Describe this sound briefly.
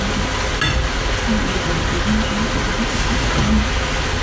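Stovetop cooking.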